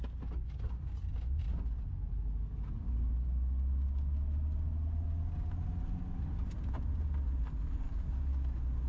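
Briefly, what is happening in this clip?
Volkswagen Kombi engine and road noise heard from inside the cab while cruising: a steady low drone.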